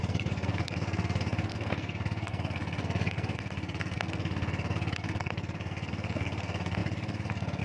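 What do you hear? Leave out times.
Small engine of a motorized outrigger fishing boat running steadily while the boat is under way, over a constant hiss of wind and choppy water.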